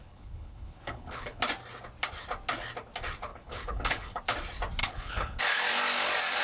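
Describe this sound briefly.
Ratchet wrench clicking in quick, uneven strokes as a Nylock lock nut is run down and tightened on the stud of an Air Lift air-spring bracket.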